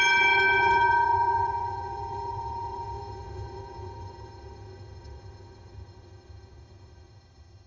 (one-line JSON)
{"title": "Pl. du Château, Frazé, France - Frazé - Église Notre Dame", "date": "2019-10-15 11:00:00", "description": "Frazé (Eure et Loir)\nÉglise Notre Dame\nUne seule cloche - 11 heures", "latitude": "48.26", "longitude": "1.10", "altitude": "191", "timezone": "Europe/Paris"}